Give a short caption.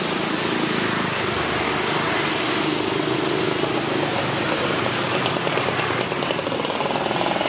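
Street traffic noise dominated by motor scooters running past, a steady, unbroken wash of engine and road noise.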